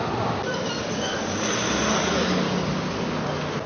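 Steady outdoor background noise, a continuous rumble and hiss with no clear single event.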